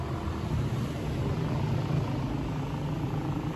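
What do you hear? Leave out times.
A passing vehicle's engine.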